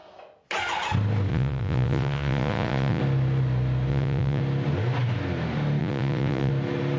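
Kawasaki Z900RS inline-four on its stock exhaust, started about half a second in: a short burst of starter cranking, then the engine catches and settles into a steady idle with one brief waver in pitch midway. The sound cuts off sharply at the end.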